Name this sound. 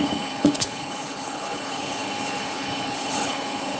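machinery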